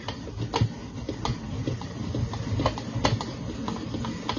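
Hand-cranked apple peeler-corer being turned, its mechanism and blade making quick, irregular clicks and rattles as it pares the peel from an apple.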